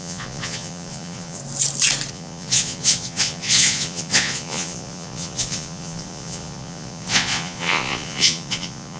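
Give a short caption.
Scattered light clicks and rustles of hands handling a charging cable and a small plastic remote.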